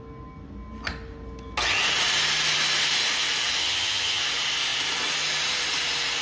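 Angle grinder cutting in about two seconds in and grinding a weld bead flush on a steel clutch pedal arm: a loud, steady hiss of the disc on metal.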